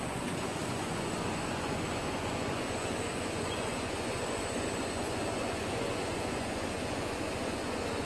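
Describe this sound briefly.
Industrial winding machine running steadily, its rollers turning as black mesh material winds onto a roll.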